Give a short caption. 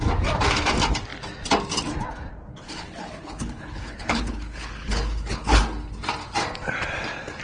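Irregular knocks, clatters and scrapes of handling a chimney cover on a brick chimney crown.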